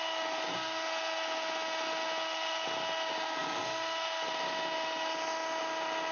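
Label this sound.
hand mixer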